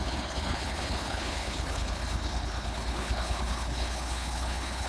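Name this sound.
diesel locomotive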